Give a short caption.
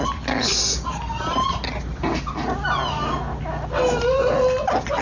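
Two puppies play-fighting.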